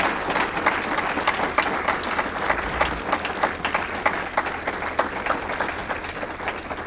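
Audience applauding, a steady round of many hands clapping that eases slightly near the end.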